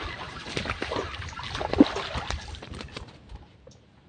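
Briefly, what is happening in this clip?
Shallow water splashing and sloshing among flooded grass as something churns through it.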